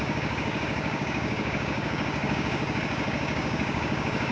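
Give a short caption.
Sawmill circular saw rig and its drive engine running steadily, with a continuous whine from the saw.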